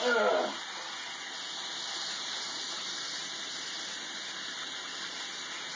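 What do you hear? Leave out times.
Meat sizzling steadily as it sears in a hot cast-iron skillet, a continuous even hiss.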